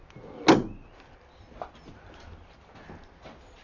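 Roller coaster lap-bar restraint being pushed down and latched: one loud metallic clunk about three-quarters of a second in, followed by a few light clicks.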